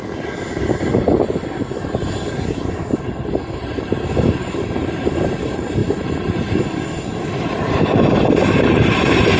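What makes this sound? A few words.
model jet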